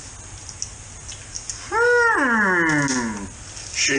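A single drawn-out animal cry, like a dog's howl, about two seconds in: it rises briefly and then slides down in pitch over about a second and a half.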